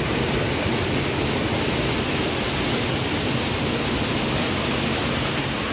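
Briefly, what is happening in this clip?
Water rushing steadily down a small rocky waterfall.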